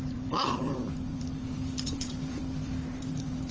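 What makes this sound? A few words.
dog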